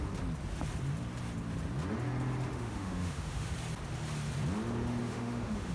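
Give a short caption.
Jet ski engine running at speed, its pitch repeatedly swooping up and falling back, with wind buffeting the microphone and water rushing past the hull.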